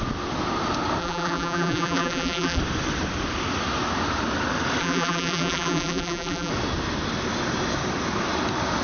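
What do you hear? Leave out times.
Tank cars of a freight train rolling past on the rails: a steady rumble of wheels on track that keeps an even level throughout.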